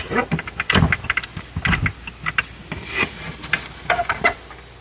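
Small irregular clicks and knocks of a 1/24-scale Honda Civic Type R model car being handled by fingers as its hinged bonnet is lifted open, with a couple of duller thumps among them.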